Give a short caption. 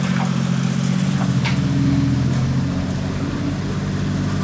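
Mini excavator's diesel engine running steadily, its note swelling and easing as the machine digs, with a few sharp knocks scattered through.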